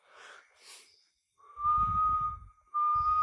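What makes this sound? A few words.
whistling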